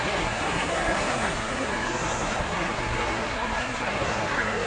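Steady city street ambience: a continuous wash of traffic noise with no single event standing out.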